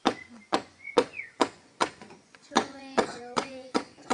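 Sharp, irregular taps and knocks, two or three a second. From about halfway a person's voice joins in on drawn-out notes.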